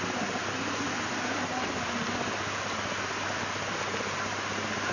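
Steady rush of water: a high-pressure hose jet spraying down onto bathing elephants and the river, with faint voices underneath.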